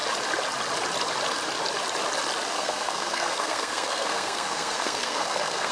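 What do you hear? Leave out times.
Shallow stream rippling steadily over a gravel bed.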